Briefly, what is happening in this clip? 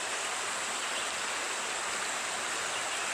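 Creek water flowing steadily, an even rushing sound with no breaks.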